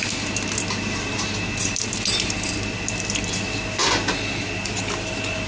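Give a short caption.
Wet paneer curds in a cotton cloth being handled and gathered over a colander.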